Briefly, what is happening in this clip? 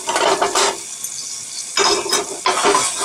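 Beef and tomato-paste base sizzling in an aluminium pot.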